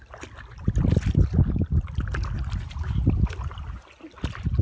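Double-bladed kayak paddles dipping and splashing in lake water as a tandem kayak is paddled along, with water trickling off the blades. A low, uneven rumble from wind on the microphone runs underneath.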